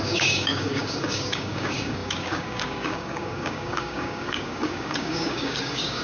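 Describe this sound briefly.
Stainless-steel chopsticks clicking and tapping against a ceramic plate and each other while picking up food, a string of light, irregular clinks.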